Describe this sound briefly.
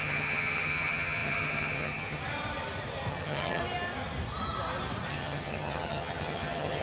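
Youth basketball game in a gym: the ball bouncing and players' feet on the hardwood floor, with spectators' voices echoing in the hall.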